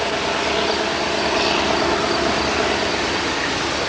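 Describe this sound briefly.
Locomotive running as it comes out of a tunnel, a steady engine hum that grows slightly louder, with crickets chirping.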